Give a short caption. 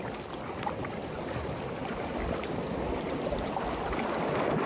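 Sea waves washing onto the shore.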